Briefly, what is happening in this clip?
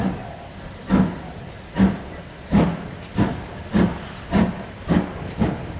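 GWR 5101 Class 2-6-2T steam locomotive No. 4160 pulling away: a steady steam hiss.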